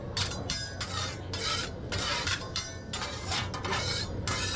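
Metal spatula scraping across a steel teppanyaki griddle in repeated short strokes, about two a second, clearing leftover fried rice from the cooking surface.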